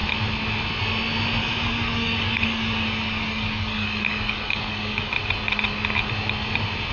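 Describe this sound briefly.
Sport motorcycle's engine running steadily under way, heard from a camera mounted on the bike.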